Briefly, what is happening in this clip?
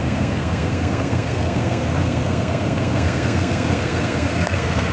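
A 2023 Toyota Tacoma's 3.5 L V6 idling steadily.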